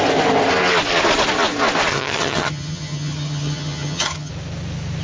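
A pack of stock cars racing past on an oval, engines running with falling pitch and a quick run of cars rushing by. About two and a half seconds in this cuts off, leaving a low steady hum with a single sharp click a little later.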